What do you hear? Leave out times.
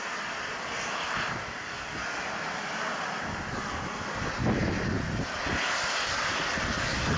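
Peppercorn A1 Pacific steam locomotive 60163 Tornado hissing loudly as it vents steam clouds while moving off.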